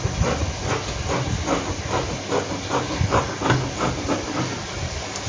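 Scissors cutting through folded cotton Ankara wax-print fabric: a rapid run of crisp snips, about three a second, with the rasp of blades on cloth. One sharper click comes near the end.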